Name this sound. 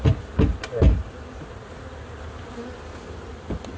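bees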